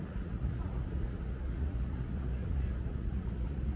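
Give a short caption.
Steady low rumble of city street background noise, even throughout with no distinct events.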